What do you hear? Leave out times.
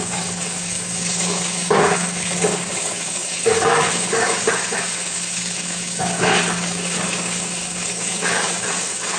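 Dishes and kitchen utensils clattering and knocking at intervals as someone works at a counter, over a steady hiss and a low hum.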